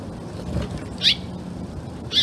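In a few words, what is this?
songbird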